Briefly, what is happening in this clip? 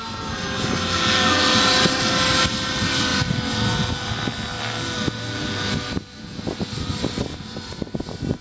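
Radio-controlled Compass 6HV helicopter in flight: a steady rotor and motor whine that drifts up and down in pitch and swells and eases in loudness as it manoeuvres.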